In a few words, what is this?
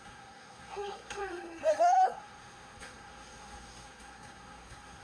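child voice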